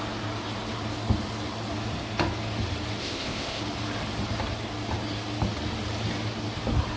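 Potatoes and chicken kofta sizzling in oil in a nonstick wok while a spatula stirs them, knocking and scraping against the pan a few times. A faint steady low hum runs beneath.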